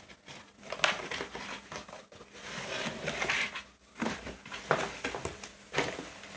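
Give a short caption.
Bengal cat scrambling on and inside cardboard boxes.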